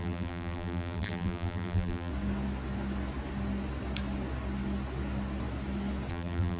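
Steady low mechanical hum with a low tone pulsing about twice a second, and two sharp clicks, about a second in and about three and a half seconds in, as steel nail nippers cut into a thick, diseased toenail.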